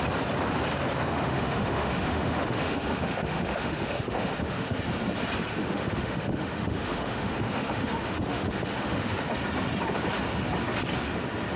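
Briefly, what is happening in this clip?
Passenger train in motion, heard from on board: a steady rumble and rattle of the coach's wheels running on the track, with a few sharper clacks.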